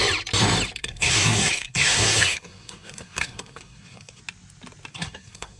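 Milwaukee M18 cordless impact driver run in four short bursts over about the first two and a half seconds, backing out the bolts that hold an old car security-system module to the floor. Only faint handling clicks follow.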